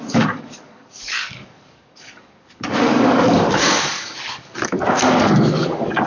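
Drawers of a stainless-steel drawer fridge sliding on their runners, with a sharp click about half a second in and then two longer sliding rushes.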